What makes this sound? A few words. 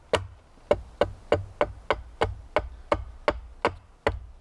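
axe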